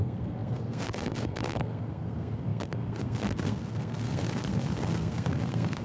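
BMW R 1250 GS Adventure's boxer-twin engine running at cruising speed on a gravel road, under steady wind buffeting on a helmet-mounted microphone and tyre rumble on the gravel. A handful of sharp knocks come through at irregular moments.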